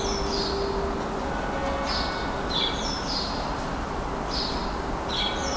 Offenbach am Main, Germany - Busy morning
Hessen, Deutschland, April 2013